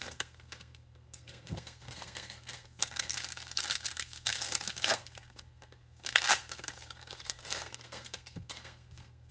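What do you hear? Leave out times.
Foil wrapper of a 2021 Bowman baseball card pack being torn open and crinkled by hand, in several bursts of crinkling with short pauses between.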